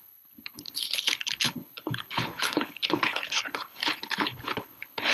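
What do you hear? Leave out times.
Cardboard box and packaging crackling and rustling as the box is worked open and the ball inside is pulled out. A few faint clicks come first.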